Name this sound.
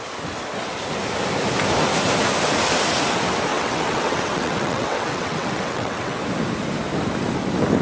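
waves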